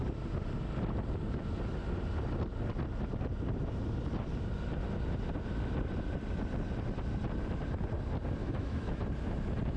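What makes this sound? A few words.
motorcycle wind noise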